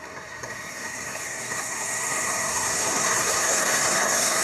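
Craftsman 10-inch variable-speed bandsaw running with no blade fitted. Its motor and belt drive whine louder and higher as the speed knob is turned up, peaking about four seconds in, then begin to drop back near the end.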